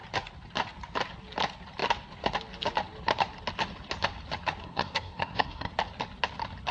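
Hooves of a pair of carriage horses clip-clopping on a tarmac road as they pass, a quick, even run of sharp clops several times a second.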